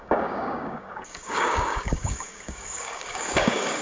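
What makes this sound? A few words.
water splashing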